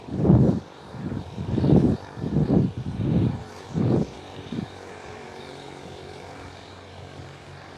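Wind buffeting a phone's microphone in a run of irregular low gusts for about five seconds, then settling into a steady low rumble.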